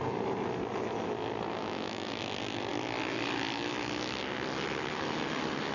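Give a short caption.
Several racing motorcycle engines running hard as a pack laps the track, their pitch rising and falling with each throttle change through the corners.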